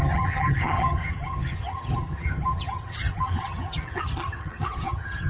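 An animal calling with a quick series of short, rising chirps, about two to three a second, fading toward the end. A low rumble runs underneath.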